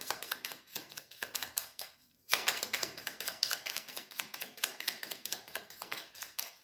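A deck of Lenormand cards being shuffled by hand, hand over hand: a quick run of light clicks and slaps as the cards strike one another. There is a short pause about two seconds in.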